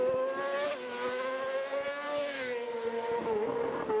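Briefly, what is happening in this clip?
Racing motorcycle engines running at high revs as the bikes build speed up the road.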